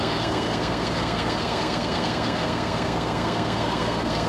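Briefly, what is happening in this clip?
Antique circular sawmill running without cutting: the spinning saw blade and its engine drive give a steady mechanical hum.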